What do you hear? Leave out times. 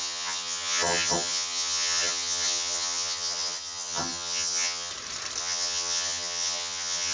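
Blended onion, tomato and almond paste sizzling as it fries in hot oil in a frying pan, stirred and scraped with a wooden spoon.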